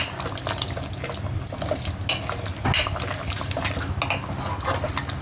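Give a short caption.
Spatula stirring thick gravy in a wok, with about five sharp knocks of the spatula against the pan.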